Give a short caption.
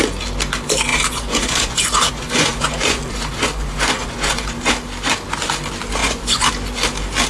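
Clear ice cubes clinking and knocking against each other and against the plastic tub as they are handled, a close, busy run of sharp clicks.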